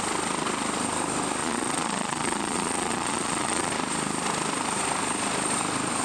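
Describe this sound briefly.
ADAC Airbus H145 rescue helicopter running up and lifting off.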